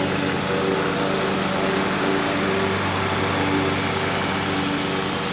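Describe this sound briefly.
Zero-turn riding mower's engine running steadily under load, with the hiss of the cutting deck, as it drives past.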